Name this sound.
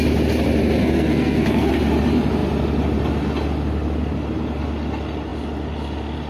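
train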